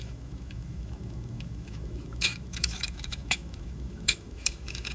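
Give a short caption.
Small plastic clicks and ticks from a Transformers Deluxe Barricade action figure's parts being moved and fitted by hand: scattered single clicks.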